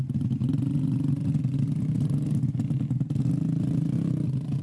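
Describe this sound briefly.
Trail motorcycle engines running steadily at low revs.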